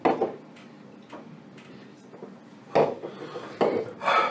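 Metal spoons clinking and scraping against ceramic bowls of beans, with a few sharp knocks; the loudest come about a quarter second in and about three seconds in.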